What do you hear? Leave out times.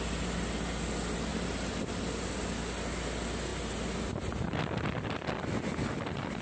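Driving noise heard from a moving truck: a steady low rumble with wind rushing over the microphone.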